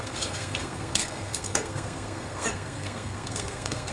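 Batter-coated cutlets deep-frying in oil in an iron wok, a steady sizzle, with a few light irregular clicks as a perforated steel slotted spoon taps against the pan while moving them.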